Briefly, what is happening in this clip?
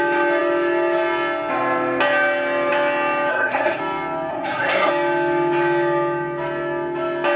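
Peal of church bells, the eight-bell ring in C cast by Pasquale Mazzola in 1879, all swinging together in a full peal (distesa). The strokes overlap irregularly and the ringing tones hang on between them.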